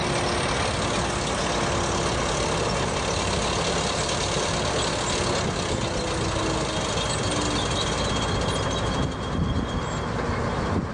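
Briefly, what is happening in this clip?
Gleaner S78 combine running.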